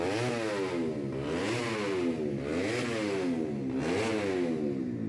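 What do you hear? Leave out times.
Tuned Honda race motorcycle engine revved on a paddock stand with quick, repeated throttle blips, the pitch rising and falling over and over.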